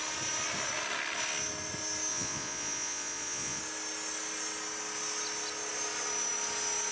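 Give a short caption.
Align T-Rex 600 radio-controlled helicopter in flight: a steady high whine and rotor buzz.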